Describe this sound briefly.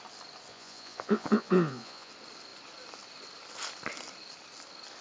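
A steady, evenly pulsing chorus of crickets in grassland.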